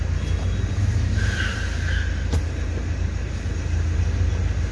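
Mahindra Xylo engine idling with a steady low rumble. A brief higher squeal sounds about one and a half seconds in, and a single sharp click follows a second later.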